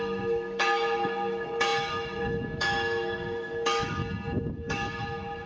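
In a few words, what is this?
church bell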